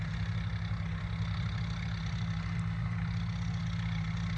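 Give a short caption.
Farm tractor's diesel engine running steadily while pulling a mounted seed drill through tilled soil.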